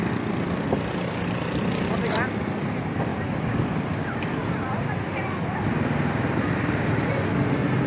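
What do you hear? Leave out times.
Steady roadside street noise: passing traffic with indistinct voices nearby.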